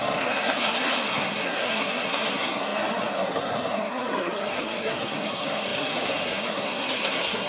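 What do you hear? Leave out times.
Claas Jaguar 970 self-propelled forage harvester chopping wheat for silage, its engine and chopping drum running steadily under load with a constant whine, together with the tractor hauling the trailer alongside. A rushing hiss swells and fades a few times.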